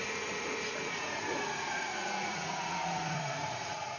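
EMCO CNC lathe running, its spindle drive giving a steady high hiss and a whine of several tones. About halfway through the whine glides down in pitch as the spindle slows.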